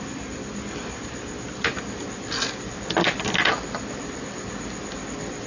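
Hard plastic parts of a Play-Doh cupcake tower stand clicking and knocking together as they are handled and fitted: a few sharp clacks between about one and a half and three and a half seconds in, the loudest about two and a half seconds in.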